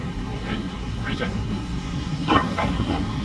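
Outdoor stadium crowd ambience: nearby spectators' voices in short, scattered snatches over a steady low rumble.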